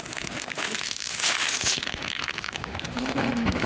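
Rustling handling noise on a handheld phone's microphone, full of small crackles and clicks that grow busier through the middle and end.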